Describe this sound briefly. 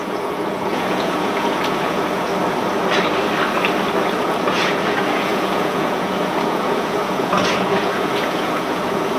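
Pakoras deep-frying in hot oil in an iron karahi: a steady sizzling and bubbling, with a few brief scrapes as a slotted spoon stirs them.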